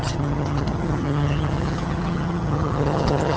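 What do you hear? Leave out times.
Steady city road traffic: cars and vans driving past on a busy street, a continuous low rumble of engines and tyres.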